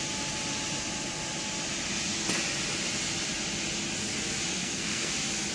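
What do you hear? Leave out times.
Steady factory-floor hiss with a faint hum, broken by a few sharp metallic knocks.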